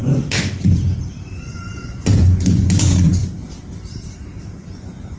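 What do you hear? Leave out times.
Beagle puppy giving short play barks a few times, asking to be played with, among scattered knocks and thumps on a tiled floor.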